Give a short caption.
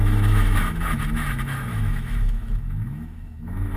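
Nissan 200SX engine revving as the car is driven on snow.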